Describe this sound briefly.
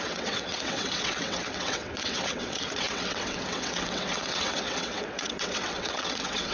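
Cheap ceramic-burr hand coffee grinder being cranked, crushing beans at its finest setting.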